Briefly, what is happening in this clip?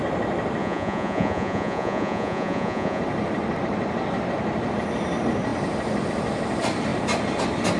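Railway turntable rotating under a diesel locomotive.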